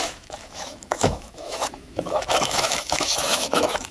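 Cardboard and plastic packaging being handled: a handful of short, separate rustles and taps, with crinkling building near the end as a hand reaches into the box of plastic-bagged parts.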